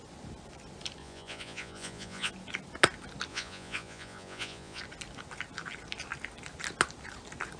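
Cat chewing dry kibble: a quiet run of small crisp crunches that starts about half a second in and dies away near the end, with two sharper, louder cracks, one about a third of the way in and one about three-quarters of the way in.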